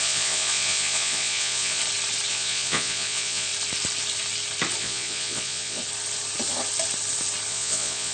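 Sliced onions sizzling in hot ghee and oil in a kadhai, loudest at the start and slowly easing. A few sharp clicks come from a steel ladle knocking the pan as the onions are stirred, more often in the second half.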